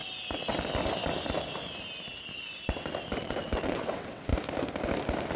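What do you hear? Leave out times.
Fireworks display going off in a dense, continuous barrage of crackling and sharp bangs, with runs of shrill falling whistles.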